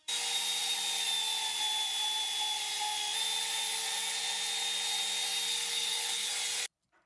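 Portable band saw running steadily while cutting a steel concrete stake, a motor whine over the rasp of the blade; it starts and stops abruptly.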